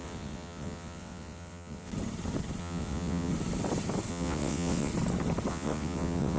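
Two-wheeler's engine running as it rides along, with wind rushing over the microphone. The sound gets louder about one and a half seconds in, and a few short knocks come in the second half.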